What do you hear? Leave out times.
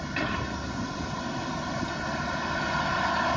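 Volvo demolition excavators' diesel engines running under load, with a steady hydraulic whine. A demolition attachment tears at a hall's roof edge.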